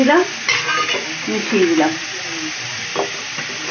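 Leafy greens and potato pieces sizzling in a metal kadai as a metal spatula stirs and scrapes them, with a few short clicks of the spatula on the pan. A brief rising pitched sound at the very start is the loudest moment.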